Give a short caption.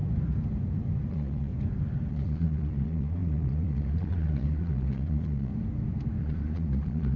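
A car driving, heard from inside the cabin: a steady low rumble of engine and road.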